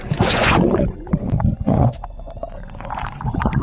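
A person plunging under river water: a loud splash about half a second in, then irregular churning and sloshing splashes as he comes back up.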